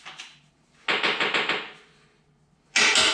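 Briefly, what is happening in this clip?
Cordless DeWalt impact wrench hammering on the bolts of an International disk harrow frame, in a series of loud bursts of rapid blows with pauses between.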